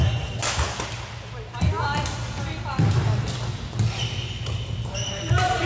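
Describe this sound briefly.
Indoor badminton hall between rallies: sneakers squeaking on the court surface, a few sharp clicks and low thuds of play and footsteps, and players' voices over a steady low hum of the hall.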